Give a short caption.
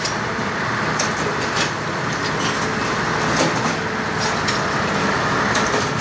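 Track laying machine working on high-speed rail track: a steady noisy machinery din with frequent sharp knocks.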